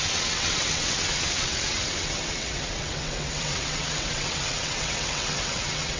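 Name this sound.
steam locomotive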